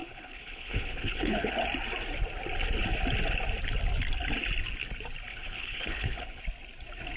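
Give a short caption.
Underwater water noise picked up by a submerged camera: steady rushing and bubbling.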